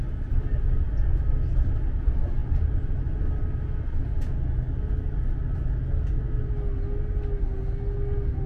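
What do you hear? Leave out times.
Inside a moving Scania Caetano Levante 2 coach: steady low engine and road rumble, with a whine that drifts slightly up and down in pitch.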